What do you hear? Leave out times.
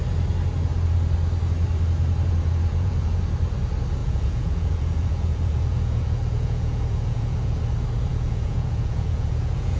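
Single-engine light aircraft's piston engine droning steadily, heard from inside the cockpit during landing.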